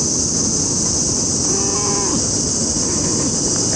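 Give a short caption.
Steady, high-pitched chorus of insects over a low background hiss.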